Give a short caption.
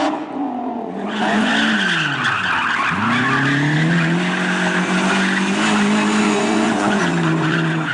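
Rally cars' engines revving hard and dropping again and again as they accelerate and brake through a tight tyre-marked course, with tyre squeal and skidding on concrete.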